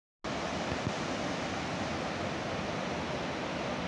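Steady rushing of the fast, flood-swollen Swat River, starting abruptly about half a second in, with a single small click a second in.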